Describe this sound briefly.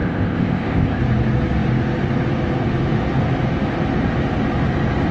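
Lille metro VAL train running at steady speed, heard from inside the car: rubber-tyre rolling noise and a low rumble, with faint steady motor tones over it.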